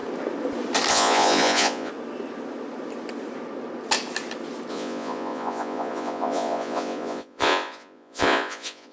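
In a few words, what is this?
cake pan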